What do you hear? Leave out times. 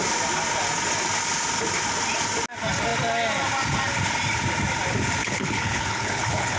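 An engine running steadily at idle, with a constant hum, under indistinct voices talking.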